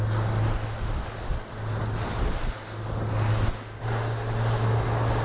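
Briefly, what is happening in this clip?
Boat under way at trolling speed: a steady low engine drone under the rush and splash of water off the hull and wake, with wind buffeting the microphone.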